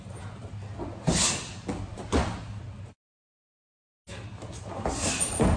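Hand strikes landing on a hanging heavy bag: two thuds a second apart, the sound cutting out completely for about a second, then two more thuds close together.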